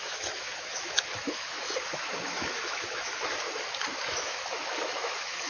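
A steady, faint outdoor hiss like running water, with a few soft clicks and ticks from a boy handling and biting into grilled chicken.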